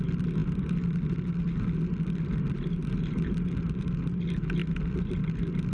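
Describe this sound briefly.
Steady wind and road rumble on a bike-mounted GoPro while riding a road bike, heard as a constant low drone.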